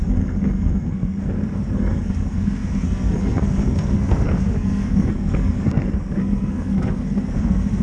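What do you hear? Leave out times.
Wind buffeting the microphone of a camera on a road bike riding at about 25 mph in a racing pack, over a steady low hum.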